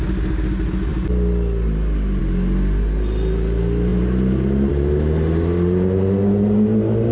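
Kawasaki ZX-10R's inline-four engine pulling away with a pillion aboard: a rough low-rev note for about a second, then the engine note climbs slowly and steadily as the bike accelerates.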